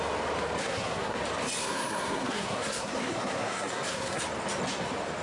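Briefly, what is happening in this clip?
Passenger train running at speed through station trackwork, heard from aboard beside an open window or door: a steady loud rumble and wind noise with irregular clicks of the wheels over rail joints and points.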